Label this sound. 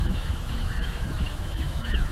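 bird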